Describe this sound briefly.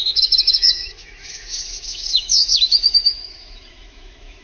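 A bird singing.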